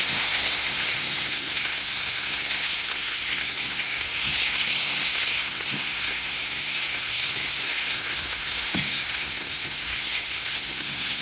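Flour-dusted chicken roulades sizzling steadily in butter and olive oil in a non-stick frying pan, with a few soft taps of a slotted spatula as they are turned.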